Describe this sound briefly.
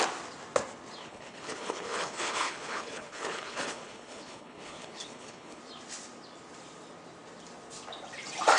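Paper towels rustling and crinkling as they are handled and spread out over paper on a counter, with scattered light taps.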